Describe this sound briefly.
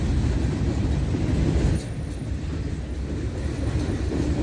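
Freight cars of a CPR manifest train (boxcars and covered hoppers) rolling past at close range: steel wheels running on rail in a steady, heavy rumble.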